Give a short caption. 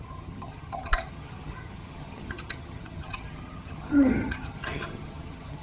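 Scattered small metal clicks and clinks as the blade, gear and plate of an electric pruning shear's cutting head are handled and lifted out by hand.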